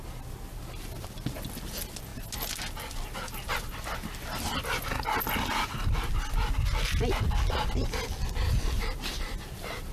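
Golden retriever panting close to the microphone. In the second half, loud low rumbling and bumps as the dog's fur rubs against the camera.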